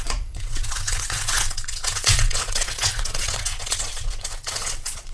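Foil wrapper of a Magic: The Gathering set booster pack crinkling as it is handled and torn open by hand, with one louder snap about two seconds in.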